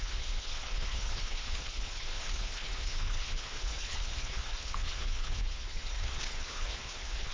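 Loud steady rushing noise with a deep, buffeting low rumble, the sound of wind hitting the microphone.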